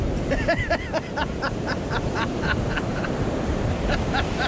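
Steady sound of surf breaking with wind on the microphone. Over it comes a rapid run of short high chirps, about four a second, lasting a few seconds, then a few more near the end.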